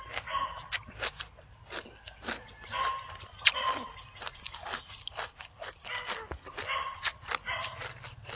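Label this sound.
chewing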